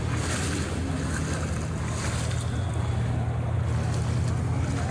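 Floodwater sloshing and splashing in surges about once a second, over the steady low drone of a vehicle engine moving through the water.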